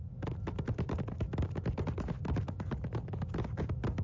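Fingernails tapping rapidly on a cardboard box, about ten sharp taps a second, recorded close up.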